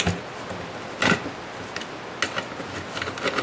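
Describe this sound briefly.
Irregular sharp clicks and light knocks of hard plastic and metal laptop parts being handled, taken apart and set down on a work table, with small screwdrivers picked up and put down. This is a Lenovo ThinkPad E550 motherboard and its cooling fan assembly being disassembled.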